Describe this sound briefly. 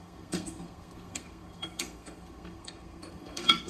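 Socket ratchet wrench clicking as it tightens the handle bolt.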